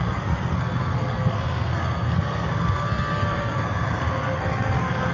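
Distant RC model airplane motor running overhead, a faint pitched note that slowly shifts up and down as the plane flies its manoeuvres. Under it is a steady low rumble, like wind on the microphone.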